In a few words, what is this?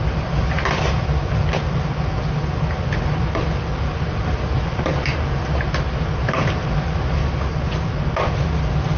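mixing utensils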